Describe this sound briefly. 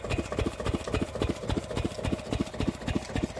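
Single-cylinder stationary engine with twin flywheels running steadily, belt-driving a well water pump.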